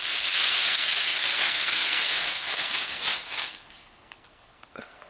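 Vapor being drawn out of a Volcano vaporizer's plastic balloon bag through its valve mouthpiece: a steady airy hiss with the bag crinkling, which swells louder and more crackly from about half a second in, then stops about three and a half seconds in, the bag nearly empty.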